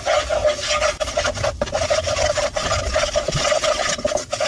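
Wooden spoon scraping and stirring flour as it toasts in olive oil in a nonstick pot, a quick steady run of scraping strokes, making a roux.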